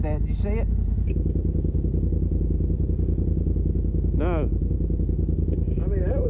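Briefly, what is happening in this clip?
Polaris RZR side-by-side's engine running steadily at low revs, heard from inside the open cab as it crawls over rocks.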